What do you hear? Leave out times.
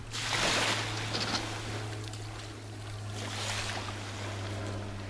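Small waves washing onto a sandy shore.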